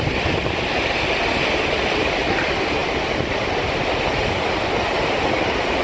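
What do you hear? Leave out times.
Steady rushing noise of wind and water over a low rumble.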